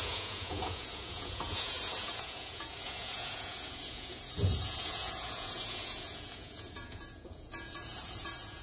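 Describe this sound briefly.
Butter sizzling hard in a hot stainless steel frying pan, smoking and starting to burn, with a spatula scraping and knocking against the pan.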